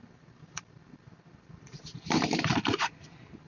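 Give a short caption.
Trading cards and a hard plastic card holder being handled at a table.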